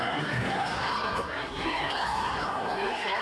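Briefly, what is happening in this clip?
Basketball game in a gym: a ball dribbling on the hardwood floor amid continuous voices of players and spectators calling out and talking, all echoing in the hall.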